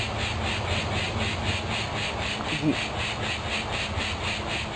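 A steady, fast, even pulsing chirr, about five pulses a second, with one short low quack-like call about three seconds in.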